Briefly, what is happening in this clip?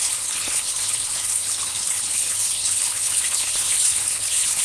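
Breaded chicken drumsticks deep-frying in hot oil in a pot: a steady sizzling hiss thick with small crackles, the pieces golden and ready to come out.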